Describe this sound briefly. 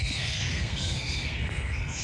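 Wild birds chirping and singing, many short high calls and trills overlapping.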